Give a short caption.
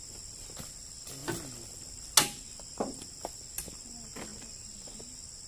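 Steady high-pitched chorus of crickets or cicadas, with about half a dozen sharp knocks and thuds.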